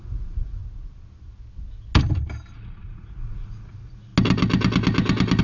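Browning M2 .50 caliber heavy machine gun fire: a single shot about one and a half seconds in, then near the end a rapid automatic burst of evenly spaced rounds, about ten a second.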